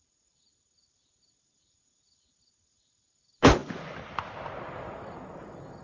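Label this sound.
rifle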